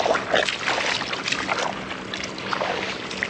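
Shallow tidal water splashing and trickling irregularly as the incoming tide floods over a mudflat.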